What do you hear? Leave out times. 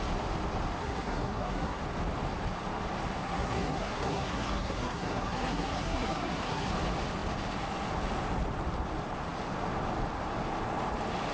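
Steady wind buffeting the microphone at an open car window, over a low vehicle rumble.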